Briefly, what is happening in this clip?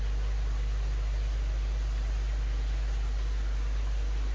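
Steady mechanical hum, deep and unchanging, under an even hiss.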